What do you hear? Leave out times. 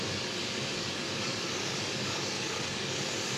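Belt sander running steadily while it grinds the hub end of a wooden wagon-wheel spoke, shaping the spoke to fit the hub.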